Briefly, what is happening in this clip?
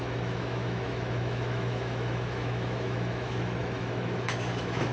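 Steady low hum of a rolled-ice-cream machine's refrigerated cold plate.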